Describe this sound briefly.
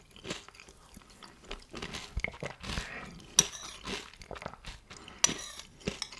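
A person chewing a mouthful of crunchy Nesquik chocolate breakfast cereal close to the microphone.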